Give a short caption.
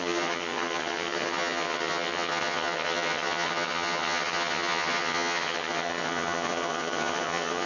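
1969 Lucas 441B-72 table-type horizontal boring mill running under power, giving a steady machine whine made of several held tones as its table traverses. The tones shift in pitch a few times along the way.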